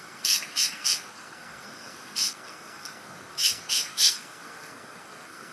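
A hand-held spray bottle of hair product spritzed onto damp hair roots in short, quick sprays: three in quick succession, one on its own, then three more.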